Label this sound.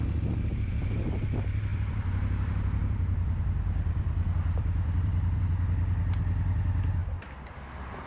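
motorcycle engine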